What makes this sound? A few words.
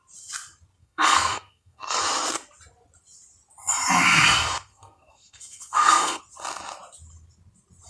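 breathing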